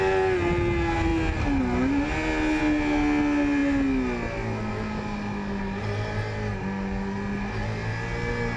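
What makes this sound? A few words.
motorcycle engine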